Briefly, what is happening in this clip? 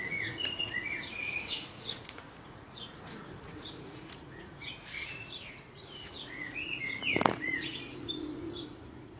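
Garden birds chirping and singing in short, quick phrases, with a few sharp clicks.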